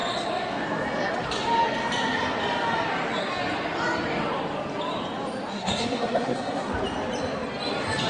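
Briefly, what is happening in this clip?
Spectators' chatter echoing around a gymnasium, with scattered short knocks of a volleyball bouncing on the hardwood court between rallies.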